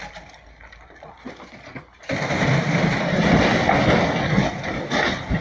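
A mass of roof ice and snow breaking loose and crashing down onto an entrance canopy, starting suddenly about two seconds in as a heavy rushing rumble that lasts about three seconds, with a couple of sharp knocks near the end as it fades.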